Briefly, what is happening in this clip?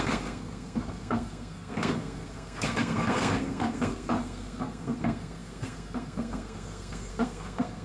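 Crawler excavator's diesel engine running steadily under load as it digs and scrapes soil, with frequent irregular clanks and knocks from the bucket, arm and tracks.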